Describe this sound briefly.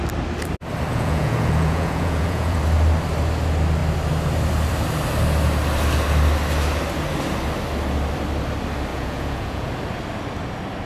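Road traffic.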